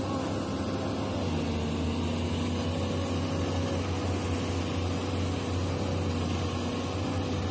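Sany SY215C hydraulic excavator's diesel engine running steadily under working load as the arm and bucket move through soil. It is a constant low drone with a faint tone above it that shifts slightly in pitch about one and a half seconds in.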